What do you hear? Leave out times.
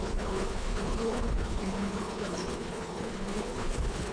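Honeybees buzzing close to the microphone at a busy hive entrance, the hum swelling and fading as individual bees fly past.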